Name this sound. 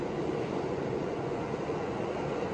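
subway train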